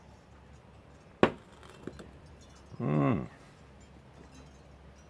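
A single sharp clink of a glass beer glass about a second in, then a fainter click shortly after. Near the middle comes a short wordless vocal sound from the drinker, a pleased 'ahh' between sips.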